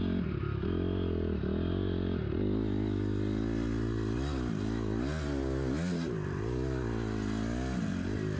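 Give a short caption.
Honda CRF250R four-stroke single-cylinder dirt bike engine being ridden hard at racing pace, its pitch rising and falling again and again as the throttle is opened and chopped and the bike shifts through the gears.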